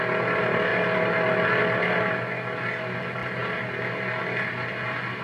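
Propeller aircraft engine running steadily as a round-winged monoplane flies, through the hiss of an old film soundtrack.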